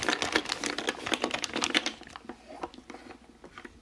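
Small round scent tester pots clicking and clattering together as they are taken out of a plastic bag and set down on a wooden table, in a quick, uneven run of light clicks.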